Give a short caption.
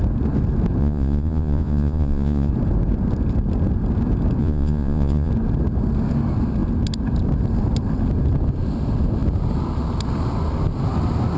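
Wind buffeting the microphone of a bike-mounted camera, with tyre and road rumble, as a mountain bike rides at speed. The sound is a loud, steady low rumble throughout.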